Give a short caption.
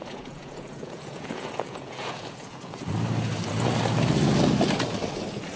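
Toyota Tundra TRD Pro pickup's 5.7-litre V8 and tyres on a loose gravel track as the truck drives past.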